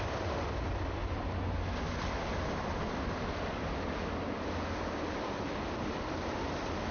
Imowzod, Ponso no Tao - Aircraft flying through
Aircraft flying through, Traffic Sound
Zoom H2n MS +XY